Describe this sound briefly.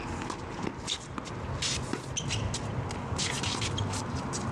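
Tennis rally on a hard court.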